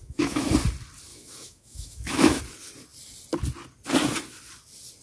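Handfuls of dry rice husk being scattered over a freshly sown vegetable bed, making about five short rustling swishes roughly a second apart.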